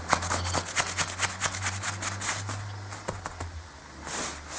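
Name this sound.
kitten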